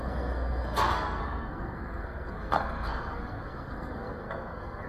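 Three sharp cracks echoing under a concrete overpass, about a second, nearly three seconds and five seconds in, the first the loudest, over a steady background rumble and hiss.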